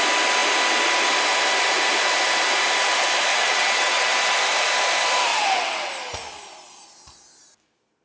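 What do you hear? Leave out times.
Handheld leaf blower switched on, its motor spinning up to a steady high whine over a loud rush of air.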